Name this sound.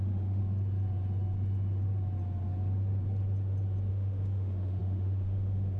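tractor engine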